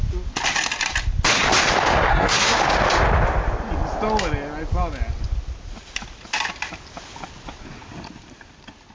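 Shotgun firing at clay targets: two loud shots about a second apart, each with a trailing echo, just after a short clatter. A voice is heard briefly afterwards.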